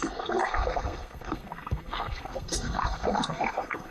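Canoe being paddled: the paddle dips and pulls through the water with irregular splashing and dripping.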